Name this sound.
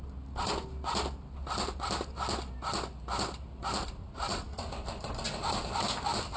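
airsoft gun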